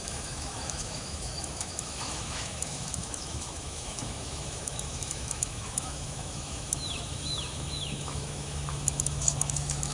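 Outdoor ambience with a steady low rumble, joined about five and a half seconds in by the steady hum of a vehicle engine. A bird gives three quick falling chirps about six and a half seconds in, and a few sharp clicks follow near the end.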